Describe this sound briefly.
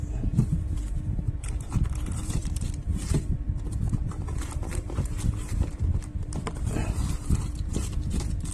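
Cardboard box and plastic blister packaging being pulled open by hand: tearing, crinkling and rustling with many small clicks and snaps.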